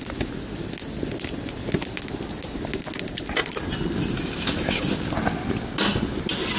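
Wood fire crackling in a campfire grill, with irregular sharp pops and snaps.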